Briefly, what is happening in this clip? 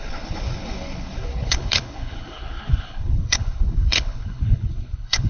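Computer mouse clicking: a dozen or so sharp clicks, several in quick pairs like double-clicks, over faint low background noise.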